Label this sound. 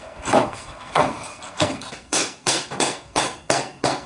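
hammer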